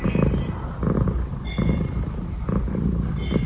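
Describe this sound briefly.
Domestic long-haired tabby cat purring softly and steadily.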